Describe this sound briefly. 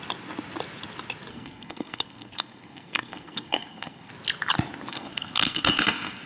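Close-miked eating sounds of fried croaker picked apart by hand: steady chewing and small mouth clicks.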